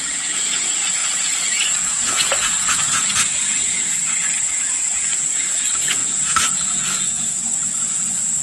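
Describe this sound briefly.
Insects buzzing in one steady, high-pitched drone.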